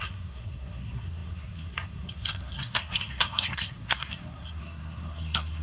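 A puppy pawing and splashing in rainwater held in an upturned plastic garbage can lid: a quick run of small splashes and taps, thickest in the middle, with a low steady hum underneath.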